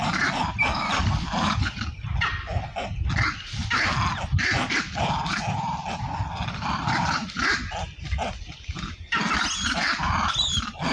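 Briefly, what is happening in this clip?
Vervet monkeys squabbling.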